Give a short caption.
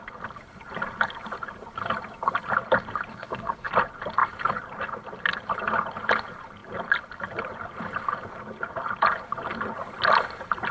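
Double-bladed kayak paddle dipping and splashing on alternate sides in irregular strokes, with water slapping and lapping against the plastic hull of a sit-on-top kayak.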